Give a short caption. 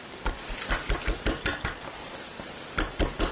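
A carving gouge cutting small chips from a hackberry bow stave in quick clusters of short strokes.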